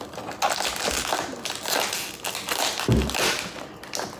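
Crinkly toy packaging being handled and opened: irregular crackling rustles, with a soft thump about three seconds in followed by the loudest crinkle.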